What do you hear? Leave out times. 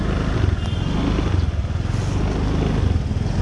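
Wind buffeting the microphone of a helmet-mounted action camera in uneven gusts while a Honda Click 150i scooter is ridden, its single-cylinder engine running underneath.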